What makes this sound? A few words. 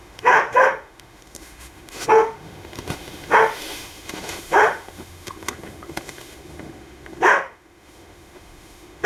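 dog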